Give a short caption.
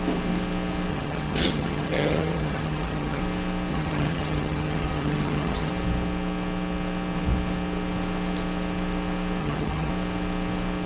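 Steady electrical mains hum.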